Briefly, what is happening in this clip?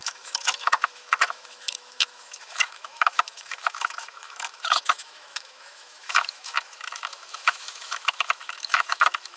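Irregular clicks, knocks and rattles of a plastic RV fresh water pump and its wires being handled and worked into place by hand.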